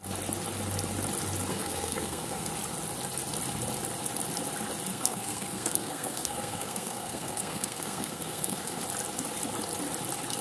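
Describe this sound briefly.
Steady rain.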